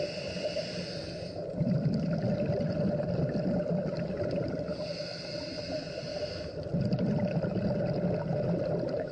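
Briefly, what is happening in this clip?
Scuba diver breathing through a regulator underwater.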